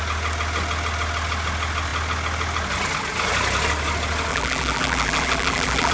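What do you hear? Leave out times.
1993 Fiat F110 DT tractor's diesel engine running steadily at low speed as the tractor drives slowly.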